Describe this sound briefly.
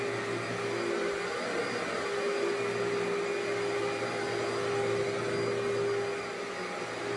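Commercial upright vacuum cleaner running steadily while being pushed back and forth over carpet.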